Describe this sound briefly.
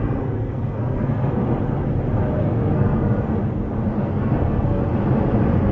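Boeing 787-10 Dreamliner on final approach with landing gear down, its jet engines giving a steady low rumble at approach power as it passes low overhead.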